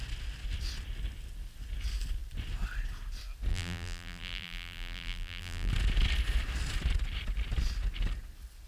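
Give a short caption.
Wind buffeting an action camera's microphone on open prairie.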